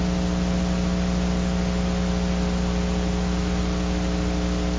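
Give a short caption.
Steady electrical mains hum, a low buzz with a stack of overtones, over an even hiss; it does not change and no game sound comes through.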